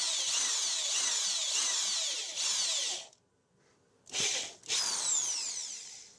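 Cordless drill spinning a step drill bit through a plexiglass sheet, the bit scraping and squealing as it bores out a pilot hole and heats the acrylic enough to melt it slightly. It runs for about three and a half seconds, stops, gives a short blip, then runs again for about a second and a half and trails off.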